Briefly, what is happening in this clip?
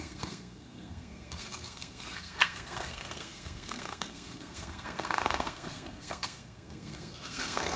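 Paper pages of a large illustrated book being turned by hand.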